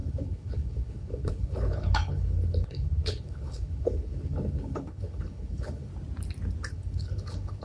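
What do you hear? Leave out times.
A person chewing a mouthful of rice and spicy chicken curry close to the microphone, with many short mouth clicks and smacks throughout.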